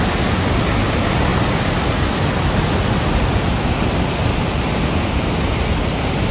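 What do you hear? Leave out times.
Tall waterfall in full flow: a loud, steady rush of heavily falling water and spray.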